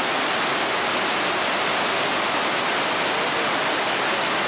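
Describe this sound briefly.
The Rhine Falls, a large waterfall, giving a steady, loud, unbroken rush of churning water.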